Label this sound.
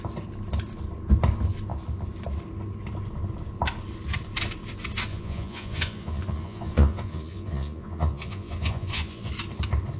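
knife chopping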